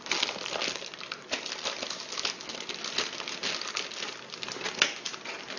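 Clear plastic packaging bag crinkling and rustling in irregular crackles as a router is worked out of it by hand.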